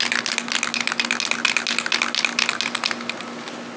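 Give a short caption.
Aerosol spray-paint can being shaken.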